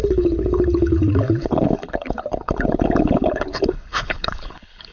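Air bubbling and gurgling underwater close to the microphone, in rapid pulses with a pitch that falls over the first couple of seconds. It dies away about five seconds in.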